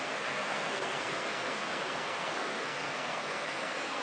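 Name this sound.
river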